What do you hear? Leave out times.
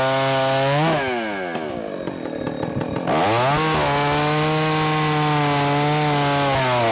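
Vintage Husqvarna 1100 two-stroke chainsaw with a bow bar cutting oak logs, its engine pitch sagging under load in each cut and climbing again between cuts.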